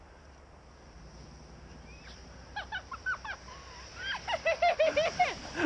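A woman laughing and squealing in quick, high-pitched bursts while sliding down a snowy slope. The laughter starts about three seconds in and gets louder near the end.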